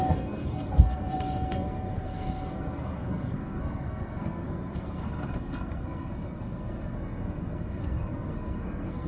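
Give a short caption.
Pickup truck running at low speed, heard from inside the cab as it rolls slowly forward: a steady low rumble.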